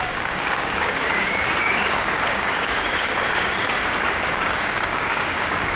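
Large indoor audience applauding steadily, a dense patter of many hands clapping.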